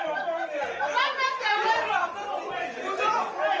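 Several people talking over one another in a room: lively group chatter.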